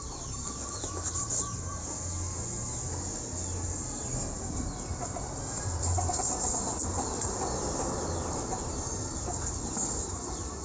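A chicken clucking in short repeated notes. Occasional sharp taps and rustles come from a cardboard box and foam packing being handled; the loudest tap is near the end.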